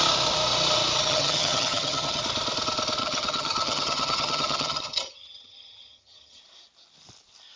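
Dirt bike engine idling with a steady, even pulse, then shut off abruptly about four and a half seconds in; afterwards only a couple of faint clicks.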